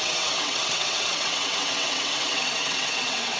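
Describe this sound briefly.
Handheld electric drill boring into a wooden hull, its pitch wavering as it cuts.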